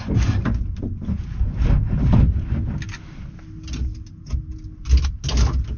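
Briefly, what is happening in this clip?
Irregular clicks, knocks and rubbing from a hand working toggle switches on a Bell 412 helicopter's overhead console, with the engines not yet running.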